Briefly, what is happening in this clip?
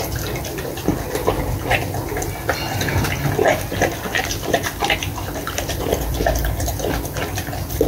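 Dog eating from a metal bowl.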